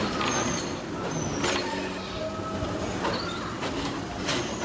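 Loud, dense rubbing and bumping noise from a chest-mounted action camera worn while running and climbing through a play structure, with irregular thumps. Short high squeals, some sliding in pitch, cut through it now and then.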